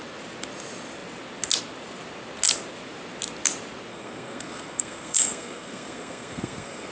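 Lego bricks being pulled apart and handled: a series of sharp, short clicks at irregular intervals, the loudest about two and a half and five seconds in.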